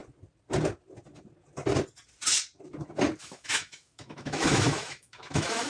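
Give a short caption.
Sheet-metal cover plates on top of an over-the-range microwave being handled and slid off to reach the blower fans: irregular rattles, scrapes and sharp clicks.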